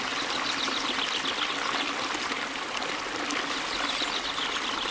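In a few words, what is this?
water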